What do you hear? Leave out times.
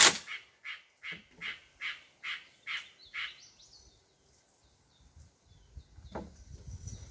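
Power drill driving screws into a wooden frame.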